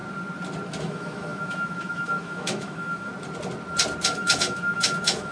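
Typewriter organ being played: sharp mechanical clacks of its typewriter keys and typebars, a few spaced out at first and then a quick run of about seven in the second half, over a steady high tone.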